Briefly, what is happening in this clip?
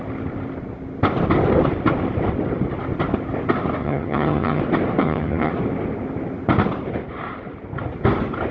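Aerial fireworks shells bursting: a continuous crackle with several sharp, loud bangs.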